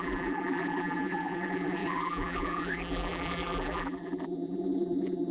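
Arrma Kraton 6S RC truck driving, heard from its onboard camera: a steady rough engine-like drone from its added sound kit, with a whine that rises in pitch about two and a half seconds in as it speeds up. The whine drops away about four seconds in while the drone carries on.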